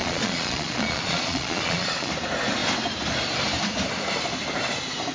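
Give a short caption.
Long freight train of container wagons passing a level crossing at speed, with a loud, rapid clickety-clack of wheels over the rail joints.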